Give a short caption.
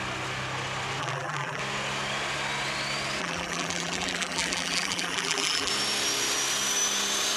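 Super stock turbocharged diesel pulling truck under full throttle, hauling a pulling sled.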